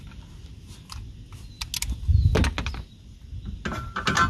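Hand tools working on the front brake caliper bracket bolts: a few faint clicks, one sharp knock about two and a half seconds in, then more clicks near the end.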